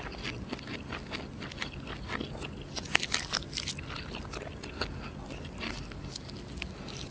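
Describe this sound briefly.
Fried chicken being torn apart by hand close to the microphone: an irregular run of small crackling, wet clicks as the skin and meat pull away.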